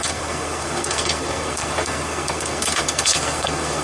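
Rotary dashboard climate-control knobs of a van being turned, clicking through their detents in a string of short ticks, busiest about three seconds in, over a steady low hum.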